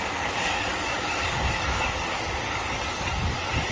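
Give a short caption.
Airbus A321neo jet engines running at high power as the airliner speeds along the runway, a loud steady roar with low rumbling.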